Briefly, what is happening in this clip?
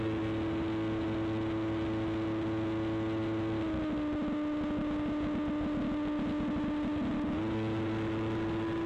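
Stryker F27C RC plane's electric motor and propeller, heard through a camera strapped to the plane, running at a steady high whine with wind rushing over the microphone.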